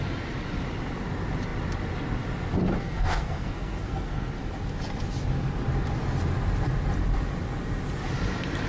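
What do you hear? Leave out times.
Steady low engine and road hum heard from inside a car driving slowly.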